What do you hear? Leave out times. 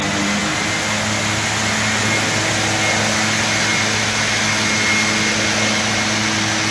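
Steady hum of an idling engine: a low drone with a thin, steady high whine above it.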